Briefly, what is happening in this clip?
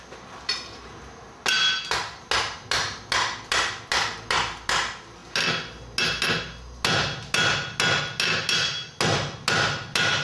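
Forge blower running steadily.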